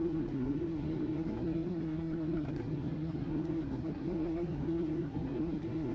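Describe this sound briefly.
Cabin noise of a Boeing 777-200ER taxiing under its twin jet engines at low power: a steady hum with one strong, unchanging tone over a constant rush.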